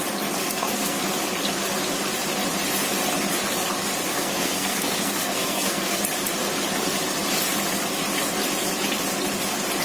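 Tomato masala sizzling and bubbling in hot oil in a kadhai while a spatula stirs it, a steady, even sizzle. It is the bhunai stage: the masala is being fried down until the oil separates.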